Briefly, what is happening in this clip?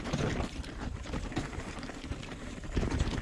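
Nukeproof Dissent downhill mountain bike rolling down a dirt trail: tyres crunching over dirt and rocks, with a dense clatter of small knocks and rattles from the bike.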